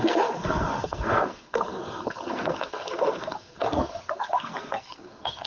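A hooked traíra (wolf fish) thrashing at the water's surface next to a kayak, making irregular splashes, the biggest just after the start and again about one and a half and three and a half seconds in.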